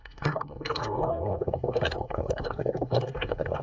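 Water heard through an action camera's microphone plunged underwater. A splash about half a second in gives way to muffled gurgling with a dense crackle of fine clicks.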